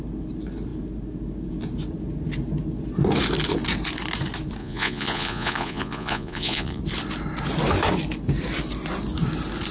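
A foil trading-card pack wrapper being torn open and crinkled as the cards are pulled out. It starts suddenly about a third of the way in, after a few soft clicks of cards being handled, and keeps crackling densely.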